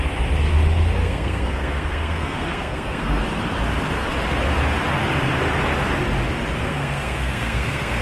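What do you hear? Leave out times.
City street traffic: a steady wash of cars passing along the avenue.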